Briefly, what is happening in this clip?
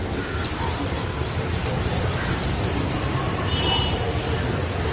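Monsoon wind and rain outdoors: a steady low rumble under an even hiss, with a few faint bird chirps now and then.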